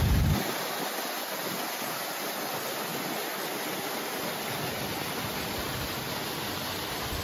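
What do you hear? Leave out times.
Small roadside waterfall: a steady rush of water falling onto rock.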